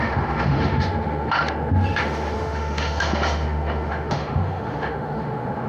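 Light clicks and knocks of aluminium window sections being picked up and handled on a workbench, scattered irregularly over a steady low hum.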